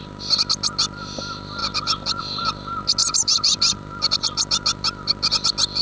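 Nestling birds calling inside a wooden nest box: runs of rapid, high-pitched chips, several a second, in bursts with short pauses between them.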